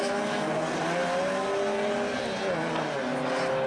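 Engines of several Folcar-class rallycross cars running together as a pack laps the circuit. Their overlapping notes rise and fall as the drivers accelerate and lift off.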